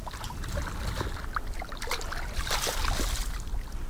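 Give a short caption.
Shallow water splashing and sloshing in scattered small bursts, from a wading angler bringing a hooked redfish in by hand, over a low steady rumble of wind on the microphone.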